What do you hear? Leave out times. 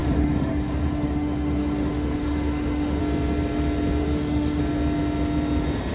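Helicopter engine and rotor noise heard from inside the cabin: a loud, steady drone with a fast, even ticking.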